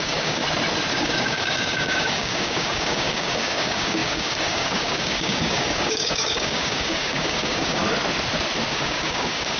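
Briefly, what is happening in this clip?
Steady patter of rain.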